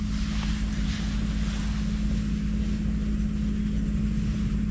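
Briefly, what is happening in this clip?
A steady low rumble with a constant low hum underneath, unchanging throughout, and a few faint rustles and clicks on top.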